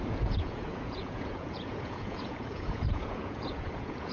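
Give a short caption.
Steady outdoor noise of wind and water at the shore.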